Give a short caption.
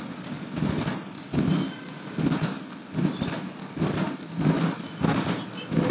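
Computer keyboard keys tapped in short irregular runs, with mouse clicks between them, as numbers are typed into one box after another.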